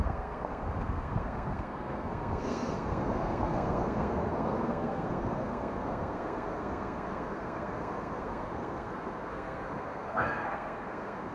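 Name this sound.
wind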